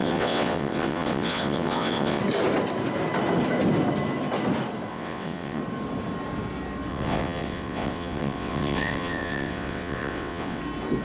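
Tram running on curving track, its wheels clattering and knocking over the rails, with thin squealing tones from the wheels. The clatter eases about halfway through, leaving a lower, steadier running hum.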